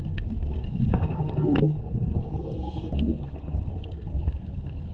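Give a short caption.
Scuba divers' exhaled bubbles from their regulators, heard underwater.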